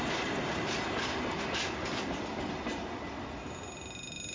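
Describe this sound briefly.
Diesel freight locomotive approaching and passing, its engine hum giving way to the loud rumble of heavy freight wagons and the clickety-clack of their wheels over the rail joints.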